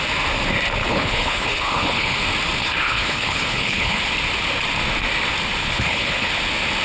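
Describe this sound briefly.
Steady rush of flowing river water, with a few short splashes scattered through it.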